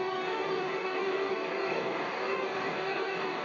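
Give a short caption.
Harrison M500 centre lathe running, its geared headstock giving a steady mechanical whine with several fixed gear tones.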